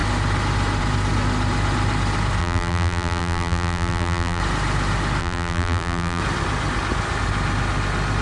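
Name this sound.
tractor engine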